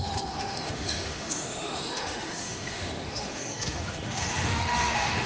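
A basketball bouncing on a hardwood gym court, with people talking in the background.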